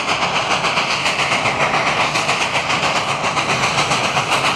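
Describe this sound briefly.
2-8-0 steam locomotive No. 734 working steam with a fast, steady exhaust beat, and its train of freight cars rolling along the track.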